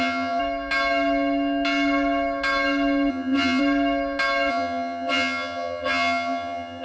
Park Dugave, Ulica Svetog Mateja, Zagreb, Hrvatska - Church bells
Snow falls on my umbrella as I record the chiming of the bells.Recorded with Zoom H4n.